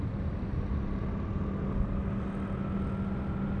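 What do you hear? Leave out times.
Road and wind noise from a moving vehicle: a steady low rumble.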